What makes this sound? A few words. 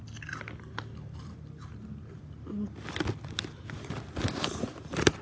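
chewing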